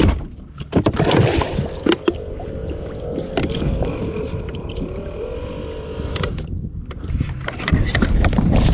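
A few sharp knocks and thumps on an aluminium fishing boat, then a steady electric motor whine for about three and a half seconds that cuts off.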